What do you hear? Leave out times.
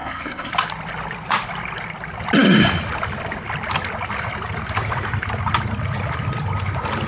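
A few light clicks and taps from hands handling the plastic case of an Asus X441B laptop.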